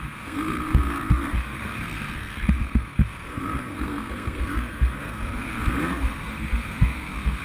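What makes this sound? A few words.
motorcycle engine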